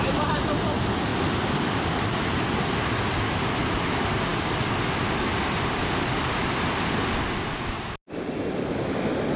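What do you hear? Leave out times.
Steady rush of a rocky mountain river's rapids.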